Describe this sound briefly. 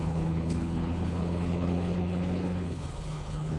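Semi truck's diesel engine heard from inside the cab, pulling steadily through the gears.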